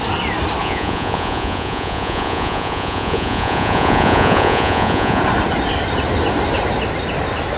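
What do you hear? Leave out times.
Gentle ocean surf washing on the shore with wind buffeting the microphone.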